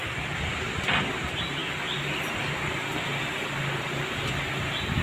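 Outdoor background noise with a steady low hum and a few short bird chirps.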